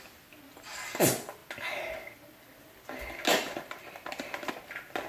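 Two loud, sharp pops about two seconds apart as a plastic drink bottle is drunk from, the first with a quick falling tail. After them come light clicks of the plastic bottle being handled.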